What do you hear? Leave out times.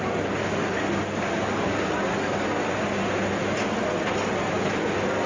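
Conveyor-type commercial dishwasher in its wash stage, its spray arms jetting water onto a dish rack inside the stainless cabinet: a steady, even rush of spraying water.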